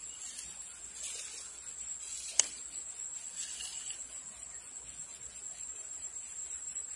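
Insects chirring: a steady high-pitched buzz with a fast, even pulsing above it, and a single sharp click about two and a half seconds in.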